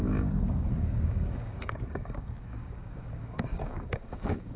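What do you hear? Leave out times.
A motor vehicle engine running.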